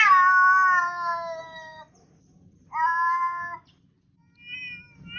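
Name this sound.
cat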